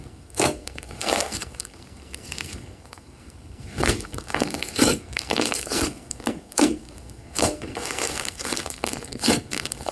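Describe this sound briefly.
Slime being squeezed and stretched by hand, giving irregular sharp pops and crackly, sticky tearing sounds as air pockets burst, with a couple of short pauses.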